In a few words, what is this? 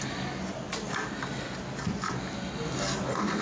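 wrench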